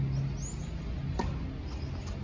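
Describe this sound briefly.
Tennis ball struck by rackets in a rally.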